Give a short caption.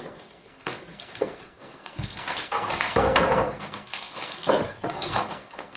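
Irregular wooden knocks and scraping from hand work on old floorboards, ending with a steel pry bar scraping and levering at a wooden skirting board.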